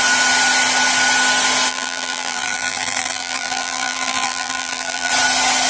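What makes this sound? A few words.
hair dryer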